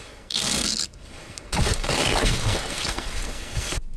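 Fabric rustling and scraping as a blackout cover is pulled off a car window. There is a short burst about half a second in, then a longer rustle from about two seconds in that stops suddenly near the end.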